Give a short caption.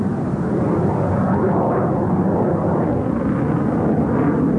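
Jet aircraft engine noise.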